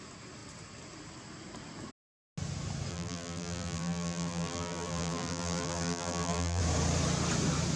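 Steady outdoor noise with a faint high hum, broken by a brief dead dropout about one and a half seconds in; after it a louder, low rumbling noise runs on.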